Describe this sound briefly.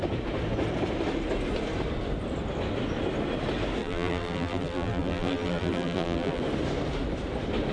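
Freight train's flatcars rolling past close by: a steady, loud rumble of steel wheels on the rails, with many clicks and clacks as the wheels cross the rail joints.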